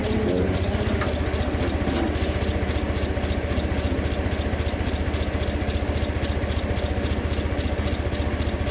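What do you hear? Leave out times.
Truck engine running steadily while the wrecker's boom and bed assembly is lifted from the truck.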